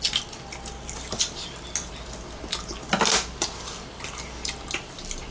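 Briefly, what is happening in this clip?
Eating sounds: scattered light clicks and taps of chopsticks against a bowl while chewing.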